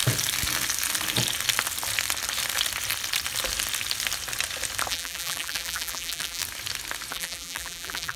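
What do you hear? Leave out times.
Sliced ivy gourd (tindora) sizzling in hot oil in a nonstick frying pan, a dense crackling that slowly dies down as the oil takes the cold vegetables. A wooden spatula stirs them.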